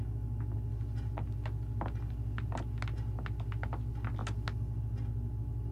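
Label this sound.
ticking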